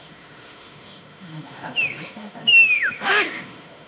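Two high, sharp whistles, each falling in pitch, about two seconds in and again a moment later: a handler's herding whistle giving commands to a dog working cattle. A short burst of noise follows just after the second whistle.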